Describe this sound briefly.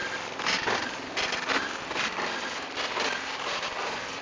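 Snack packaging machine running, with a continuous crackling rattle of dry snacks tumbling through it: dense, irregular small clicks and clatters.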